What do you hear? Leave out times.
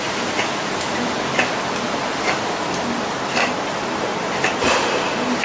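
Knife carving a willow spoon blank.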